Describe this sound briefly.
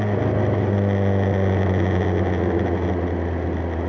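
Triumph TR3's four-cylinder engine through a Monza exhaust, driving on the road.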